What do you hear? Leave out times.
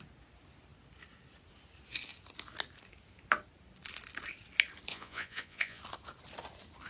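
Glossy and glitter slime handled by fingers in a glass tray: a few scattered taps and sticky clicks.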